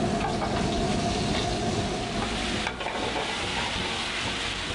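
Meat sizzling on a hot char-grill. About three seconds in there is a sharp click, then a steady, stronger hiss as white wine hits a hot pan to deglaze it and the pan flares up.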